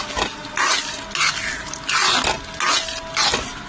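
A metal spoon stirs boiled kidney beans through sizzling fried masala in a kadhai, scraping the pan in about seven uneven strokes, one longer sweep a little past halfway, over the steady sizzle of frying.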